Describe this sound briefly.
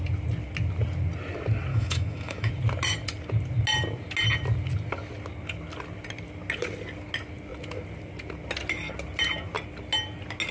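Metal spoons and forks clinking and tapping against ceramic bowls and plates as several people eat, in irregular sharp clinks, over a faint steady hum.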